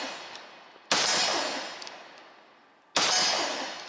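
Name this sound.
pistol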